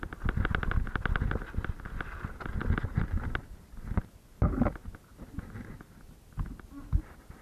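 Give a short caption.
Mountain bike rattling over a rocky dirt trail on a descent.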